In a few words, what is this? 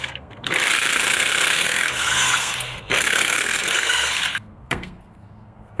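impact wrench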